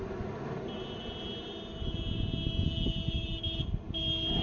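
A vehicle's horn sounds a long, high-pitched steady tone that starts about a second in, breaks off briefly near the end and sounds again, over running engines that grow louder from about halfway.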